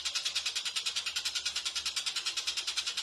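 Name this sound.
dollarbird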